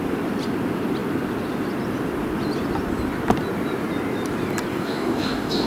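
Outdoor ambience: a steady low rumble of background noise, with small birds chirping in short calls through the second half. A sharp click comes a little past halfway and a couple more near the end.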